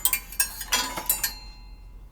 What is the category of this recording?
Sound effects > Objects / House appliances